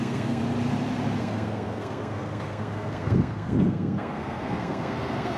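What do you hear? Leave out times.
Motor vehicle traffic.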